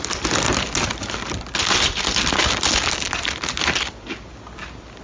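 Plastic packaging crinkling as it is handled, a dense run of crackles that stops about three and a half seconds in.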